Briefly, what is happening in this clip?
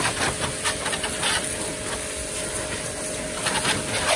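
Yamasu mini pressure washer running with a steady hum while its water jet hisses against a motorcycle, the hiss swelling briefly a few times.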